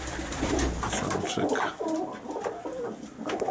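Domestic pigeons cooing in a loft, several short low calls.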